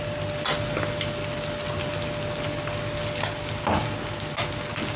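Melted butter sizzling gently in a frying pan around halved boiled eggs, with several sharp pops, the loudest about four seconds in.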